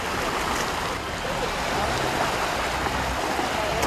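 Steady rushing and sloshing of river water as a baby elephant swims and wades through it.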